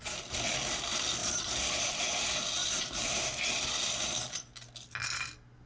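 Small metal charms rattled together in a wooden bowl: a continuous jingling clatter for about four and a half seconds, then a few separate clicks and a short last rattle near the end.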